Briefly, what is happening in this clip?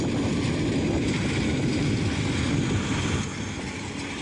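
Kubota DC-70 Plus combine harvester's diesel engine running steadily as the machine harvests rice.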